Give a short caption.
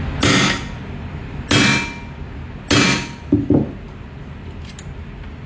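Hammer striking a steel C-frame ram that holds a male dimple die, five sharp blows with a brief metallic ring, dimpling the aluminium tip rib over a female dimple die set in a hand-held bar. Two lighter knocks follow the last blow.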